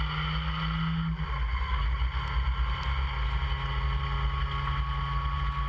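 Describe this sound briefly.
Open-cockpit sports car's engine pulling hard at track speed.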